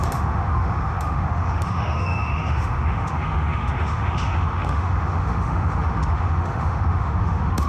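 Pickleball rally: paddles striking the plastic ball in sharp pops spaced irregularly, about a second apart, with a quick run of sneaker squeaks on the court about three seconds in, over a steady background hum.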